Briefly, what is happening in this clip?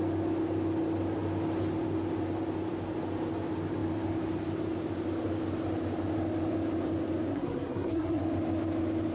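Sightseeing boat's engine running steadily at cruising speed: a low, even drone with a constant hum. It swells briefly.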